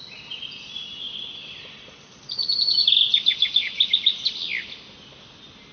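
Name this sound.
bird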